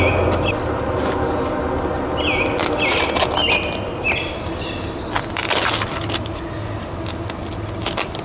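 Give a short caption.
Scraping and rustling of carpet being cut and handled with a utility knife, with short bird chirps repeating throughout.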